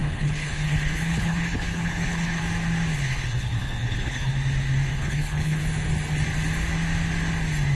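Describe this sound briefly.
Outboard engine of a rigid inflatable boat running under way.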